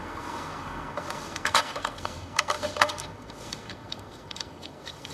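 Light metallic clicks and taps as the metal CVT oil filter is set against the transmission valve body and its small bolts are started by hand. The sharpest clicks come about two and three seconds in, followed by scattered lighter ticks.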